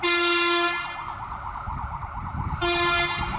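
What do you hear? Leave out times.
Fire engine's siren on an emergency run.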